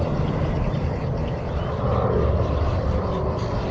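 A steady low drone like a distant engine, with no distinct events, swelling slightly about halfway through.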